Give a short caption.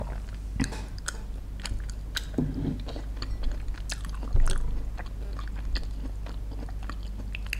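A person chewing food with the mouth closed, picked up close by a clip-on microphone: soft wet clicks and smacks at an irregular pace, over a low steady hum.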